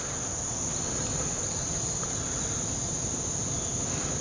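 Steady high-pitched chorus of insects.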